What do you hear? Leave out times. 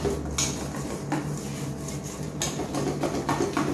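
Wire whisk beating thick carrot cake batter in a stainless steel bowl, the wires clicking and scraping rapidly against the metal sides.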